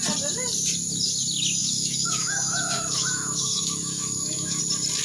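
A rooster crowing once: one long call that starts about two seconds in and drops lower partway through.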